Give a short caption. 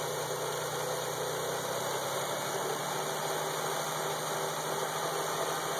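Nissan 300ZX twin turbo's V6 engine idling steadily, its note shifting a couple of times, while it runs with the radiator open for a coolant-funnel test for a leaking head gasket.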